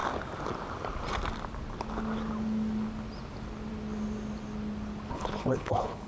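Shimano Rarenium 1000 spinning reel being wound on a lure retrieve, a faint, even low hum that starts about one and a half seconds in.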